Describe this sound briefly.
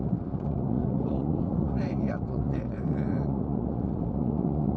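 Steady road and engine noise inside a moving car's cabin at highway speed, a dense low rumble that runs on without a break.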